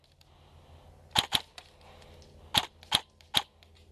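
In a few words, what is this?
airsoft gun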